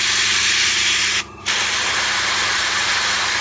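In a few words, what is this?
airbrush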